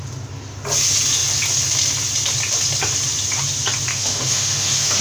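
Chopped ginger and garlic hitting hot oil with whole spices, bursting into a steady sizzle about half a second in, with light taps and scrapes of a wooden spatula stirring in a nonstick pan.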